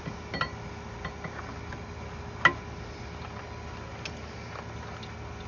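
Scattered light metallic clicks and taps, one sharper click about two and a half seconds in, as a new camshaft is worked by hand into the cam bore of a 5.7 Hemi V8 block. A faint steady hum runs underneath.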